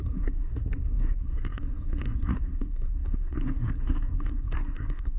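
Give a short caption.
Chevy Colorado ZR2 pickup driving a gravel road, heard from inside the cab: a loud, steady low rumble of tyres and running gear, with constant small clicks and rattles.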